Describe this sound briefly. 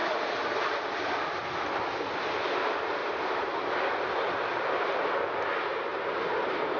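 Jet airliner engines passing close.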